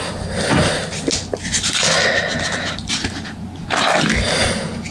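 Lid of a small plastic tub of pay dirt being worked off by hand: faint crackling and scraping of plastic, with one sharp click about a second in.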